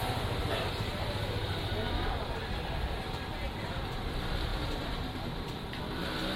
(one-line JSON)
{"title": "台南東門市場, Tainan City - Walking in the traditional market", "date": "2017-02-18 09:39:00", "description": "Walking in the traditional market", "latitude": "22.99", "longitude": "120.21", "altitude": "26", "timezone": "GMT+1"}